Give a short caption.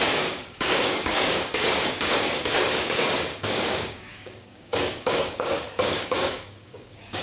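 Cleaver chopping lemongrass stalks on a thick wooden chopping block.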